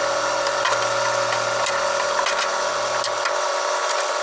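Dishwashing clatter in a stainless-steel sink: sharp knocks of a wooden cutting board, chopsticks and a knife against the steel, over a steady hiss and a low hum that stops about three seconds in.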